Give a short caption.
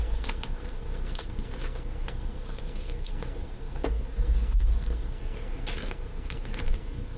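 Trading cards being handled and slid into plastic sleeves: scattered soft clicks and plastic rustles, with a few low thuds on the desk.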